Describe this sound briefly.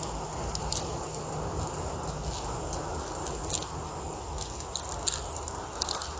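Fingers working apart a clump of tomato seedlings in moist potting soil: irregular rustling and crackling as the soil crumbles and the roots tear free.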